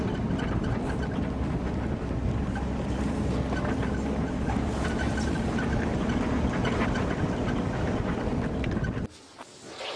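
An off-road vehicle driving over rough bush ground: a steady, loud engine and drivetrain rumble mixed with body rattle and wind. It cuts off suddenly near the end.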